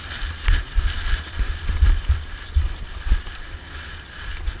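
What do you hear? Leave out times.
Mountain bike descending a rough dirt singletrack, heard from a camera on the rider: wind rumbling on the microphone and sharp knocks and rattles as the bike hits bumps.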